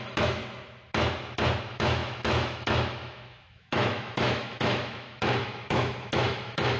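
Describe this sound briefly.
Hammer striking a punch against the fuel pump's lock ring on a steel fuel tank, each blow ringing metallically. A few scattered blows come first.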